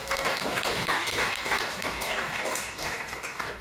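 Audience applauding, with sharp, distinct claps close by in the first two seconds, thinning and dying away near the end.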